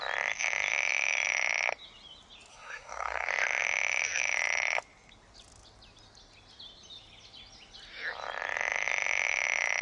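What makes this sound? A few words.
frog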